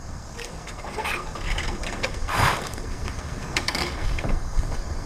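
Plastic kidney grille being fitted into a BMW F30's front bumper: light plastic clicks and scrapes as its tabs are lined up with their holes and pressed in, with a longer scrape about two and a half seconds in.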